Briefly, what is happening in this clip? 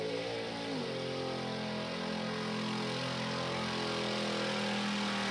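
Mud bog pickup's engine revving hard under load as the truck churns through deep mud.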